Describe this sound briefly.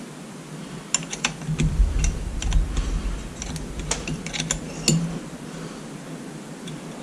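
Metal clicks and clinks of a combination wrench working the housing bolts of a Sanden 709 A/C compressor.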